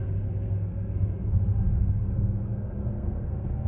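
Low, steady rumble of a car's engine and tyres heard from inside the cabin while driving slowly, with a steadier engine hum coming in about halfway through.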